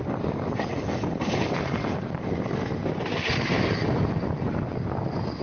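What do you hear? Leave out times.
Passenger train running along the line, heard from an open coach doorway: a steady rumble and rattle of wheels on the rails.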